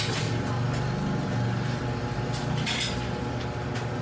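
A steady low hum, with a sharp click just after the start and a couple more clicks and knocks around three seconds in.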